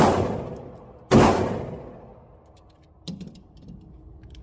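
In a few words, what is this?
pistol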